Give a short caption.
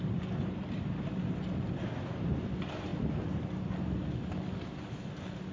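High-reach demolition excavator's diesel engine running steadily with a low drone.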